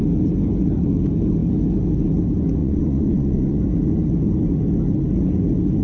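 Steady low roar of a Boeing 737-800 climbing after takeoff, heard from a window seat inside the cabin: the CFM56-7B engines at climb power and the air rushing past the fuselage.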